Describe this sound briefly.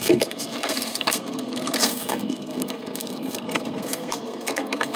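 Handling of a leather camera case and its strap: irregular clicks and taps, with the strap's metal clasps jingling and some plastic wrapping rustling.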